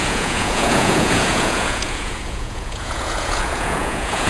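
Small sea waves breaking and washing up the sand at the water's edge, surging about a second in and swelling again near the end, with wind buffeting the microphone.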